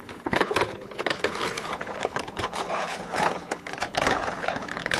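Cardboard box and plastic packaging being opened and handled by hand: a busy, irregular run of rustling, scraping and sharp clicks.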